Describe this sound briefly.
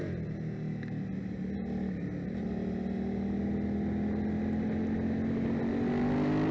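650cc twin-cylinder race bike engine, heard close up from on board, revving hard through the gears.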